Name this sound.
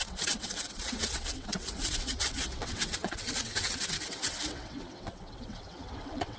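plastic bag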